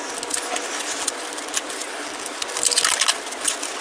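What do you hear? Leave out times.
Scattered light clicks and taps of the old hand drill's small metal parts being handled and set down.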